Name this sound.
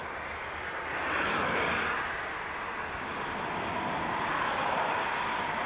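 vehicle engine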